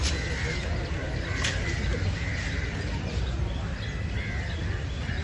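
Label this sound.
crow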